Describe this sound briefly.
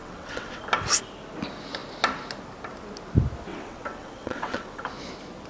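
Light, irregular metallic clicks and ticks of a piston ring being spread by hand and eased into its groove on a piston.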